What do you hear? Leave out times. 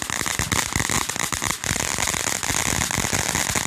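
Ground fireworks fountain burning: a steady spraying hiss thick with dense crackling.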